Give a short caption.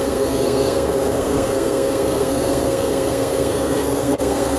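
Steady hum and rush of air from an airbrush painting setup, with a constant mid-pitched tone from its motor, as an airbrush sprays black primer onto a small plastic model part.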